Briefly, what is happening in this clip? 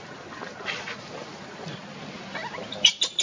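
Baby macaque screaming in distress.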